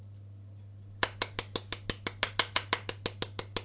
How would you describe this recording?
I am currently knitting a swatch based on pomegranates and have been buying these fruits in order to study them for my knitterly research. They can be time-consuming to prepare if you want to include them in a salad, and most folks recommend that you cut them in half and spank them with a wooden spoon in order to extract the seeds. I have been enjoying finding the best technique for this; if you thrash the pomegranate too hard it falls to bits, but you do need to be a bit firm in order to knock the seeds out. This sound recording features my perfected pomegranate-spanking technique. I had a very tasty fruit salad following this light culinary violence.